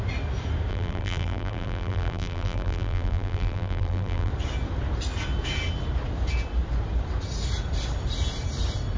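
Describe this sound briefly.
Freight train of autorack cars rolling past on steel rails: a steady low rumble of wheels on track.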